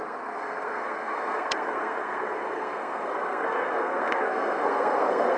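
Freight train of grain hopper cars rolling past at a distance: a steady noise that grows gradually louder, with a couple of faint clicks.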